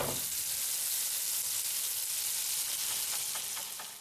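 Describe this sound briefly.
Meat sizzling loudly over a grill fire as the flames flare up.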